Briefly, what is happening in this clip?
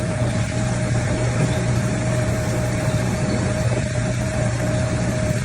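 Reef aquarium pumps running: a steady low hum with a constant mid-pitched whine over a steady rush of circulating water.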